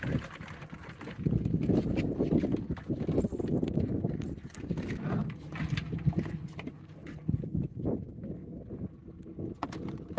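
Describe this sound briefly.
Blue crabs being shaken out of a wire crab trap onto a boat deck: rattling and scraping of wire and shells.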